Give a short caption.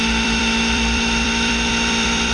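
Aprilia Tuono V4 R's V4 engine through a full titanium Akrapovic Evo exhaust with carbon-fibre can, heard from beside the silencer while riding: a steady, even exhaust note at cruise.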